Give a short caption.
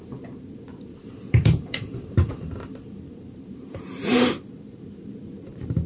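Hands fitting and pressing a glued 3D-printed plastic panel onto a 3D-printed plastic box: scattered clicks, taps and rubbing of plastic on plastic and on the bench.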